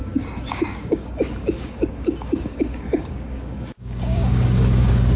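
A baby passing a quick string of about a dozen small squeaky farts. About four seconds in, a low steady buzzing drone starts and grows louder.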